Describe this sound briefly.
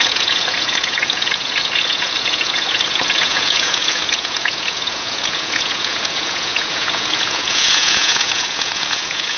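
Food sizzling in hot oil in a small frying pan over a wood fire.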